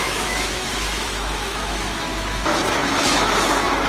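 Skis sliding over packed snow with wind on the microphone, a steady rushing noise that jumps louder about two-thirds of the way through.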